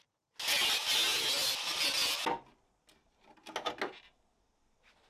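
Angle grinder with a cutting disc slicing through the body panel around a vehicle's wheel arch for about two seconds, ending with a knock. A few light knocks follow as the cut-off panel is handled.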